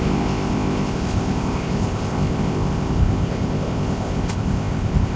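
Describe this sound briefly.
Steady cabin noise inside a Boeing 737-900ER during pushback: an even rush of air with a low steady hum.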